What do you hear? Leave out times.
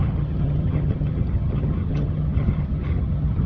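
Steady wind rumble on the microphone of a moving bicycle, mixed with street and traffic noise.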